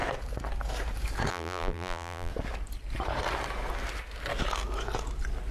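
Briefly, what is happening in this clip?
Close-miked crunching and chewing of mouthfuls of shaved ice, a quick irregular run of sharp crunches, with a metal spoon scraping and digging through the ice in a plastic container.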